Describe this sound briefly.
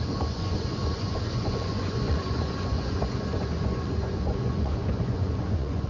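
Metro station escalator running: a steady low rumble with a faint steady hum and scattered light clicks.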